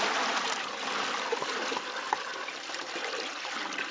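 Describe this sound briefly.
Water poured from a plastic bucket into a large aluminium cooking pot that already holds water.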